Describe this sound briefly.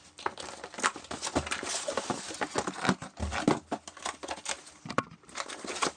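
Large cardboard boxes being torn open and unpacked: cardboard and packaging tearing, crinkling and rustling irregularly throughout, with many small sharp knocks and clicks as flaps and contents are handled.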